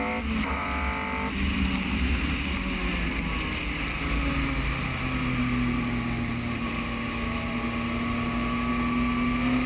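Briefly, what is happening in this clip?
Onboard sound of a Formula Renault 2.0 single-seater's four-cylinder engine at racing speed.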